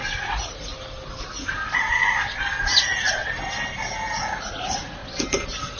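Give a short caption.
A crowd of day-old chicks peeping continuously, many thin high calls overlapping into one steady chorus.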